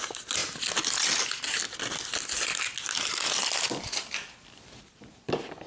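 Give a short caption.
Protective wrapping crinkling and tearing as it is peeled off a small Apple 30 W USB-C power adapter.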